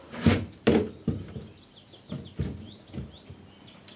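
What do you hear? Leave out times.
Irregular knocks and thuds of handling and moving about inside the hollow steel shell of a narrowboat under fit-out.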